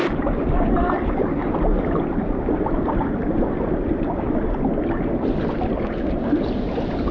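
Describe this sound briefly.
Steady rush and gurgle of creek water in a rock pool, with small splashes and lapping from a swimmer.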